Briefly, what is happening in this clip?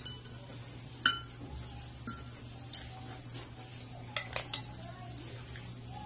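Metal spoon and fork clinking and scraping against a plate while eating: about a dozen sharp, irregular clinks.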